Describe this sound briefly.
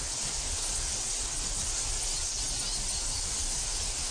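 Steady high hiss of massed chittering from a large colony of bats streaming out of a cave mouth, with a low rumble underneath.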